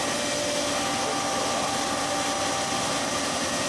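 Camdex 2300 Series pull-and-put ammunition machine running: a steady whirring hum with a few held tones and no distinct strokes.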